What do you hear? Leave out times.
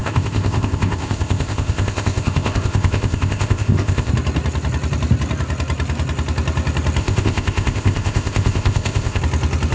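Walking tractor's single-cylinder diesel engine running through a long straight open exhaust pipe while pulling through the field: a loud, rapid, steady exhaust beat with scattered sharp cracks.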